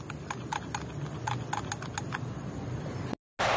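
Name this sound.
gunfire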